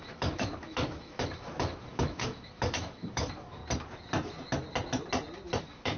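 A large knife chopping a squash on a wooden table: sharp, hard knocks at about three a second.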